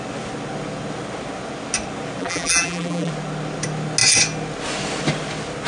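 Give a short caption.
Small metal clinks and taps of a long screw and fan parts being fiddled into place in a metal computer case.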